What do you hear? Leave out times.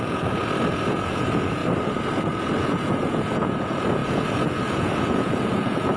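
Motor scooter riding along a road: steady engine and road noise mixed with wind rushing over the microphone, with a steady high whine running under it.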